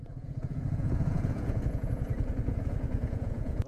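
Motorcycle engine running steadily at low revs, a rapid low exhaust pulsing with no rise or fall in speed. It cuts off suddenly just before the end.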